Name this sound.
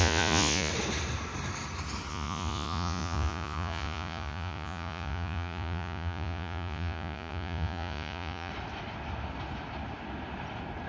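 passenger train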